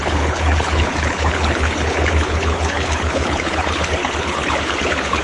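Shallow stream running over rocks and stones, a steady rush of water with a low rumble underneath.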